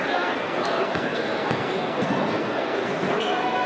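A basketball dribbled on a hardwood gym floor, over the steady chatter of a crowd in a large gym.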